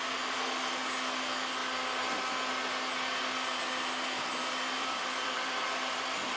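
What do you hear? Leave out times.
Liectroux LL-305 robot vacuum cleaner running: a steady, unchanging whir with a constant low hum beneath it.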